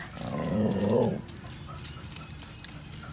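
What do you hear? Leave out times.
Small white dogs moving about on gravel.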